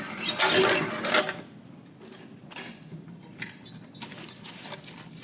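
Wooden lottery drum turned by hand, the paper slips inside tumbling and rattling for about a second and a half. Then faint clicks and paper rustling as the drum is opened and a slip is drawn.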